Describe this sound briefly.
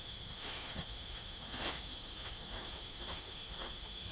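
Steady insect chorus, a continuous high buzz in several bands, with faint scattered rustles and clicks from someone moving on leaf litter and handling a fishing rod.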